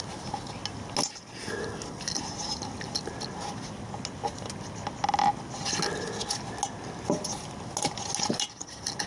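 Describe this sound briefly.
Irregular clicks, clacks and light rattles of spark plug leads being pulled off the plugs and handled. A few sharper knocks stand out.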